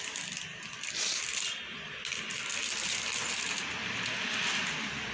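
Clear plastic packaging bag crinkling and crackling as foam darts are pulled out of it and handled, loudest about a second in.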